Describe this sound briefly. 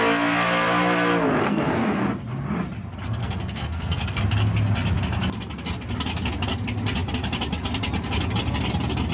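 Drag-race car engines revving hard in repeated bursts, the pitch climbing and falling several times, with breaks between clips.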